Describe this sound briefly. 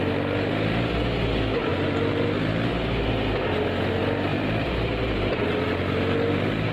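Farm tractor's diesel engine running at a steady idle.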